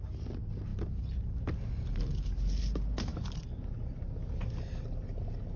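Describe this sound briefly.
Fishing boat's engine running with a steady low rumble.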